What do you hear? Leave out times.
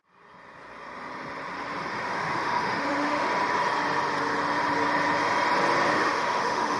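Fire engines moving off on an emergency run along a city street: engine and traffic noise throughout.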